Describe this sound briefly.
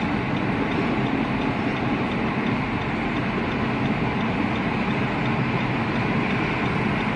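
Freight train of autorack cars rolling past a grade crossing, a steady rumble of wheels on rail, heard from inside a car, with a faint regular ticking underneath.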